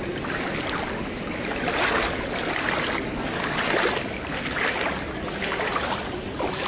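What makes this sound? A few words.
footsteps in water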